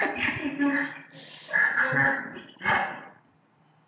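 A man laughing in several bursts that die away about three and a half seconds in.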